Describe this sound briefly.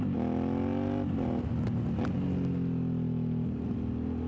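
A 2021 Aprilia Shiver 900's 900 cc V-twin running through an aftermarket RoadsItalia exhaust on the move. The engine note climbs and falls as the bike accelerates and backs off.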